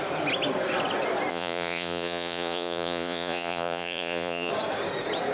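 Red factor canaries chirping in a cage: many short chirps and quick upward-sweeping calls, overlapping and scattered all through, over steady background noise.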